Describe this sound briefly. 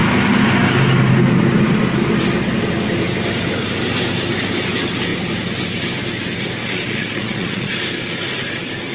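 GE P32AC-DM dual-mode locomotive approaching and passing close by.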